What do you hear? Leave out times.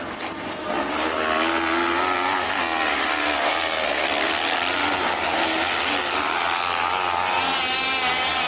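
Several 500 cc kart cross buggies racing on a dirt track, their engines revving up and down through the gears as the pack passes.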